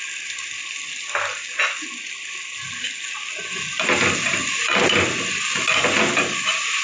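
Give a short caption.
Onion-tomato masala frying with a steady sizzle in a metal pot, the spices just added.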